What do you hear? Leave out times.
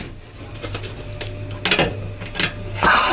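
Kitchen handling sounds over a low steady hum.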